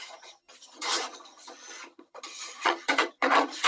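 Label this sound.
wood rubbing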